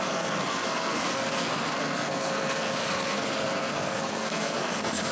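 Diesel construction machinery running steadily, an even engine noise with a faint steady hum and a couple of light clicks near the end.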